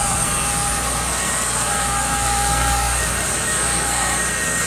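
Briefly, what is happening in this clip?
Geo Tracker's four-cylinder engine idling steadily.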